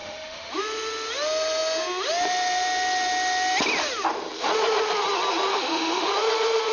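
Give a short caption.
Cordless drill with a 2-inch hole saw cutting a hole through a door panel.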